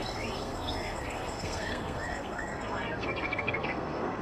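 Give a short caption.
Outdoor ambience of small birds chirping in short repeated calls over a steady background hiss.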